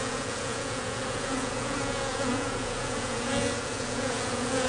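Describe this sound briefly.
Honeybees buzzing at a hive entrance: a steady hum of many wings.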